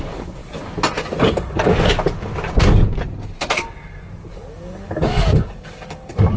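Knocks, clicks and clatter inside a truck cab over a low rumble, with a brief whine that rises and falls in pitch about five and a half seconds in.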